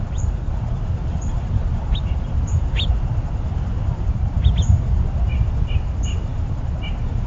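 Small songbirds giving short, scattered chirps over a steady low rumble. A faint high tick repeats about once a second.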